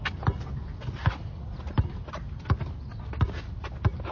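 A basketball being dribbled on an outdoor asphalt court: sharp bounces, roughly one every 0.7 seconds, with a couple of quicker ones in between.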